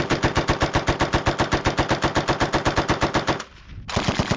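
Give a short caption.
British .303 machine guns, a Bren light machine gun and water-cooled Vickers guns, firing fully automatic in bursts.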